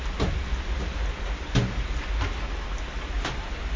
berlin, sanderstraße: vor restaurant - the city, the country & me: in front of a restaurant
under porch of the restaurant
the city, the country & me: july 17, 2012
99 facets of rain